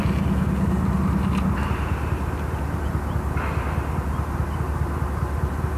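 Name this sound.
engine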